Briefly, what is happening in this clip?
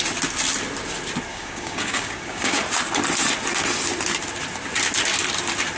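Hand-work sounds of dough being rolled on a floured wooden board: scattered knocks, taps and short rustles.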